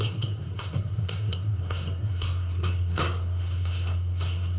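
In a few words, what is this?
room noise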